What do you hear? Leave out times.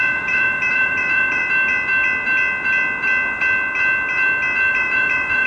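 Railroad grade-crossing warning bell dinging in a steady, even rhythm, the signal that a train is approaching.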